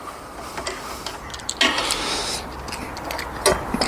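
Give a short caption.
Spanner working on the trolley's nuts and bolts: scattered light metallic clicks and ticks.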